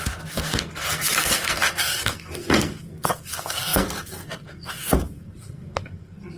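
Cardboard packaging being handled: a box flap and paper booklets rustling and rubbing, with a few light knocks, the sharpest about four seconds in, then quieter handling.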